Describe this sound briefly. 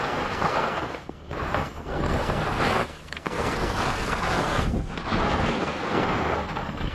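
Skis scraping over snow through a series of mogul turns.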